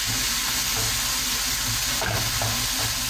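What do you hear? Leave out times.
Sliced mushrooms and onion sizzling in a frying pan while a wooden spoon stirs them, with light scrapes and taps of the spoon against the pan.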